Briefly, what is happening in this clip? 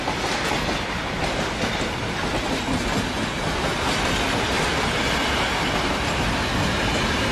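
Continuous rumble and irregular clatter of a moving train.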